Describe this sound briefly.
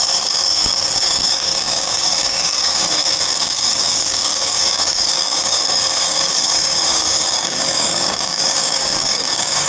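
Flux-core arc welding on thin sheet steel: the arc crackles steadily for almost the whole stretch.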